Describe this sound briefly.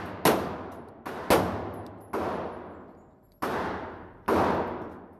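A long string of 9mm pistol shots from a Glock 19 firing steel-cased ammunition, each one ringing out with a long echo in an indoor range.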